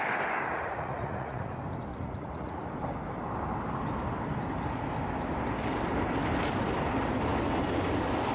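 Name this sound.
steam train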